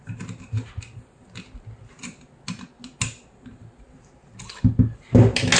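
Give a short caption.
Small hand-assembly noises: scattered clicks and taps of plastic 3D-printed parts and small metal tools being handled.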